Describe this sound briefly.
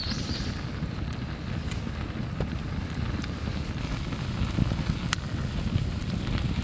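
Wood campfire crackling, with scattered sharp pops over a steady hiss, while shellfish grill on a wire grate over the flames.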